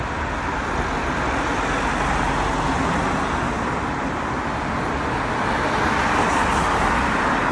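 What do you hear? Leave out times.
Steady road traffic noise: a continuous rush of passing cars, with no distinct events standing out.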